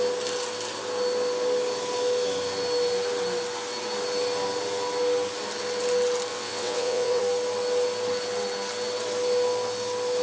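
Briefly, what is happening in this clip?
Upright vacuum cleaner running steadily on carpet, a constant motor whine over the rush of suction. The level swells and dips gently as it is pushed back and forth.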